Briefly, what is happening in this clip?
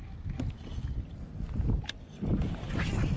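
Wind buffeting a chest-mounted action camera's microphone as a low, uneven rumble, with water against a kayak hull and scattered sharp clicks and knocks from handling a baitcasting rod and reel.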